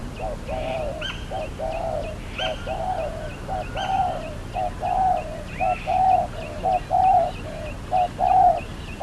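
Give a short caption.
Spotted dove cooing.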